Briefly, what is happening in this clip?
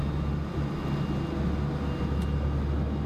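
Fishing boat's engine running steadily underway.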